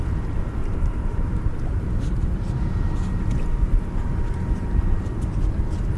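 Wind buffeting the microphone on an open boat: a steady, uneven low rumble, with a faint thin steady whine and a few scattered light ticks over it.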